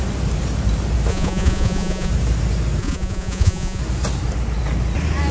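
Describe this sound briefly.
Steady low rumble of distant road traffic.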